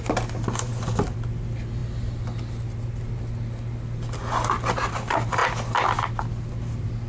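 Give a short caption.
Trading cards and packs being handled and stacked on a table.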